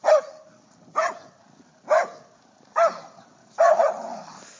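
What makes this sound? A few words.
dog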